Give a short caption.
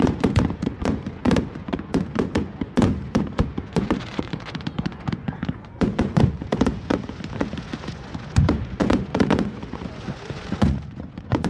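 Fireworks display.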